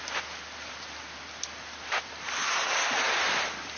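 Wooden chopsticks clicking a few times against an aluminium mess tin, then a rustle lasting a little over a second about two and a half seconds in, the loudest sound here.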